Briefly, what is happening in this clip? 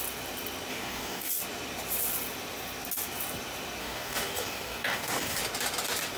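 Scattered clicks, taps and short crinkly rustles of cornflakes being dropped onto smoothie in a cut-glass bowl.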